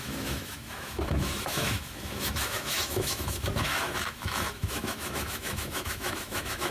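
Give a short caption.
Hand scrubbing of a greasy plastic appliance with a sponge: irregular rubbing strokes, with a few sharp knocks.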